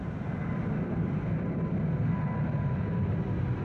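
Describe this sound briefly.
Boeing 777 twin jet engines climbing out after takeoff.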